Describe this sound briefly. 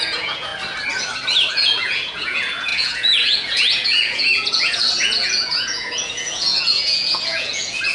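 Several caged white-rumped shamas singing at once: a dense, unbroken mix of rapid whistles, trills and chattering phrases from competing birds.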